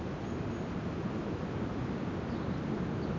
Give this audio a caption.
Larun Mountains Low QuietWind
Vent doux sur les montagnes de La Rhune, pays Basque.
Quiet wind over Larun mountains, Basque country.
Recorded w/ Schoeps MSTC64 ORTF & Sound Devices 633
wind, montagnes, quiet, pais-basco, mountains, rhune, larun, euskadi, pays-basque, fied-recording